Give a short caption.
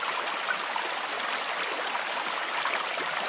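Stream water running in a steady, even rush, mostly a bright hiss with very little deep rumble.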